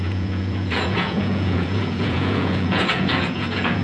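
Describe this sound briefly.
Komatsu PC210 excavator's diesel engine running steadily under load.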